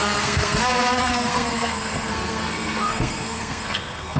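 SG906 Pro quadcopter drone's motors buzzing, a stack of steady tones that steps up in pitch about half a second in. A short low thump comes near the end.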